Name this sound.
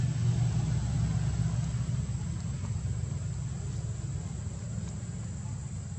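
motor rumble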